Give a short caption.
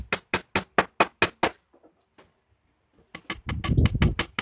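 Hammer driving nails into a wooden sofa base frame.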